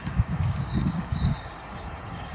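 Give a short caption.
A songbird sings two fast, high trills of evenly repeated notes, each opening on a slightly higher note.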